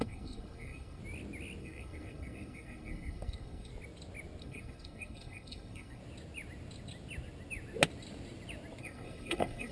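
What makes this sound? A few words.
bird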